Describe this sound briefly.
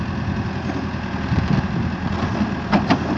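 Caterpillar 428C backhoe loader's diesel engine running steadily while the backhoe bucket digs and levers at a large poplar stump, with scattered sharp cracks and knocks from roots, wood and soil throughout.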